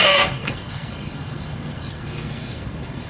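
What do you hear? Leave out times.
Cordless drill running in four separate bursts.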